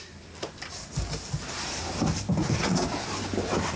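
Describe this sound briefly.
Flaps of a heavy double-walled cardboard shipping box being pulled open and folded back: cardboard scraping, rustling and knocking.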